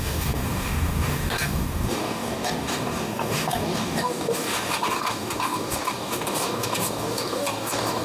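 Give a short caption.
Wood filler being spread and scraped over a wooden panel with a small spatula: irregular soft scrapes broken by light ticks of the tool.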